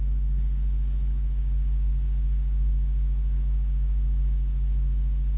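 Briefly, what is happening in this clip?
Steady low electrical hum, a deep tone with a stack of evenly spaced overtones above it, unchanging throughout.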